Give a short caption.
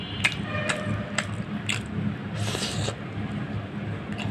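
Close-up eating sounds of someone eating fish curry and rice by hand: wet smacks and clicks of fingers working the food and of the lips, and chewing, over a steady low hum.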